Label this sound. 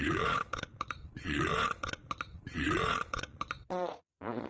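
burp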